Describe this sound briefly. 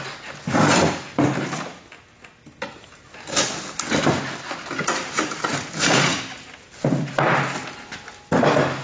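An old gas-forge liner being pried and broken out of its steel housing by gloved hands: irregular scraping, crumbling and clattering of liner pieces against the metal shell, with rustling as pieces go into a plastic bag.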